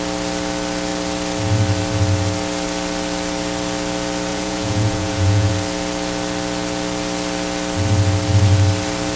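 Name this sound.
electrical hum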